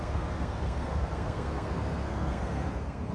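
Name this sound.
machinery hum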